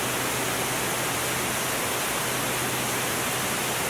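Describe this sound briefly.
Steady rush of wind over an exterior-mounted camera on a Formula One class air racer flying at about 215 mph, with a constant low drone from its Continental O-200 engine and propeller beneath the noise.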